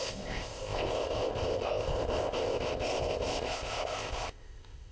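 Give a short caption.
An angle grinder with a sanding disc runs against the live edge of a wooden slab.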